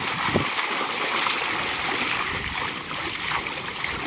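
Shallow floodwater splashing and sloshing as people wading waist-deep throw and slap the water with their hands, with a sharper splash about half a second in.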